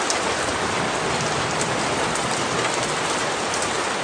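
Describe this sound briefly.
Steady, gentle rain falling, with single drops ticking sharply now and then.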